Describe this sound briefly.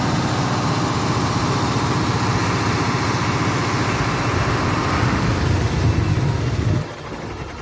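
Heavy loaded multi-axle lorry with its diesel engine running steadily as it crawls around a hairpin.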